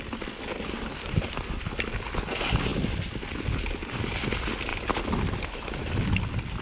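Bicycle rolling fast down a rough dirt trail: tyres rumbling over stones and roots, with scattered knocks and rattles from the bike.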